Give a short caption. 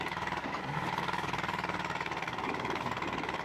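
Red Ursus tractor's diesel engine running at a steady, even pace.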